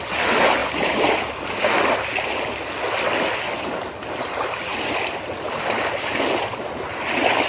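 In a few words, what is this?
lake waves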